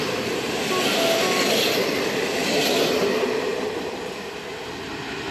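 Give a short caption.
PKP Intercity EU160 (Newag Griffin) electric locomotive hauling a passenger train, accelerating away from a station stop as it passes close by. A faint rising whine comes in as it picks up speed.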